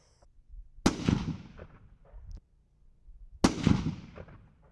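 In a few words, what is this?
rifle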